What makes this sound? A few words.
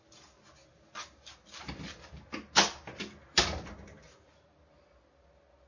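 handling noise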